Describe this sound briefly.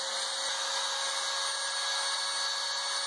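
Homemade CNC router running: its Makita trim-router spindle gives a steady high-speed whine with a hiss of cutting, over the lower hum of the stepper motors.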